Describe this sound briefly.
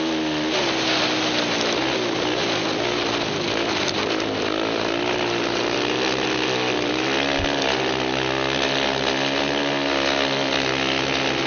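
Suzuki LTR 450 racing quad's single-cylinder four-stroke engine running hard at high revs, heard from on board, its pitch dipping and climbing again several times as the throttle is eased and reopened around the oval track, with a steady rushing hiss over it.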